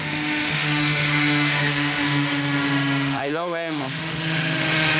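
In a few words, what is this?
motorcycle engine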